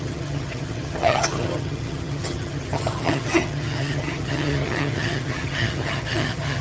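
Young baby making small breathy sounds and short soft coos, over a steady low hum.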